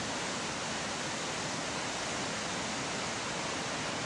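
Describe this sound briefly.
Gullfoss waterfall and the whitewater rapids of the Hvítá river above it, rushing steadily as one unbroken wall of water noise.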